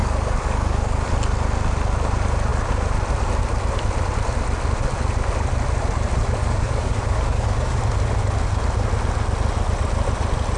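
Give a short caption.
Shallow river running over stones, a steady rushing.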